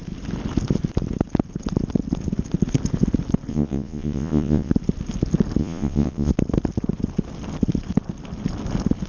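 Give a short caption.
Mountain bike riding fast down a dirt trail: wind buffeting the microphone and tyres rolling over dirt, with a constant clatter of knocks and rattles from the bike over bumps.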